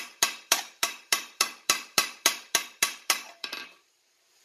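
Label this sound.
hammer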